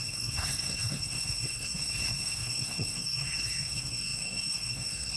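Steady, high-pitched insect drone, with a low rumble beneath and a couple of faint clicks.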